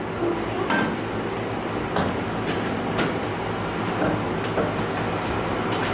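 Footsteps knocking on a hard floor: about six sharp knocks at irregular intervals, over a steady background hiss.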